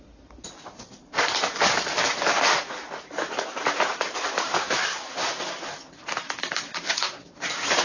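Plastic snack wrappers and bags crinkling as packaged food is handled and packed into a food bag. It starts about a second in and goes on with a couple of short pauses.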